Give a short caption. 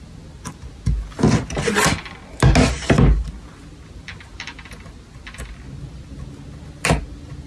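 Laser-cut plywood kit sheet handled on a cutting mat: scattered sharp clicks and wooden knocks as parts are pressed out of the sheet with a slim metal tool and the sheet is shifted.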